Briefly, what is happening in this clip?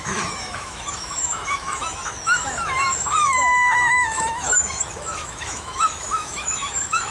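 A litter of six-week-old Belgian Malinois puppies whimpering and squealing in many short, high-pitched cries as they crowd their mother to nurse.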